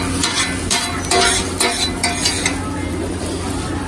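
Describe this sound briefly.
Metal spatula scraping and clacking against a flat griddle as egg fried rice is stir-fried, over a steady sizzle. The strikes come thick and fast for most of the stretch.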